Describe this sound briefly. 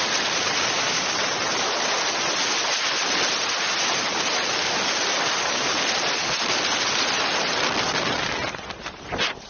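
Freefall wind rushing over the skydiver's Insta360 One X camera microphone: a loud, steady rush of noise.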